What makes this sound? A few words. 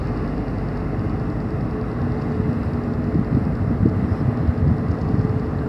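tugboat engine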